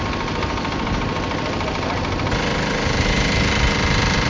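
Engine-driven pressure-washer pump of a decontamination rig running steadily with a fast, even pulsing. About halfway through, a brighter hiss of water spray from the wand joins in.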